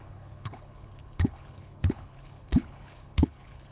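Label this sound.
kvok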